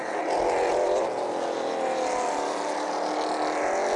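Outlaw super late model race cars' V8 engines running at caution-lap pace as the field circulates past, with several engine notes overlapping and shifting slowly in pitch.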